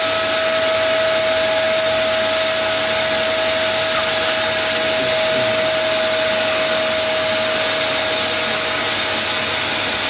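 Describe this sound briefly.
Wet/dry shop vacuum running steadily with a constant whine, pulling the wrap film down onto the steering wheel by suction.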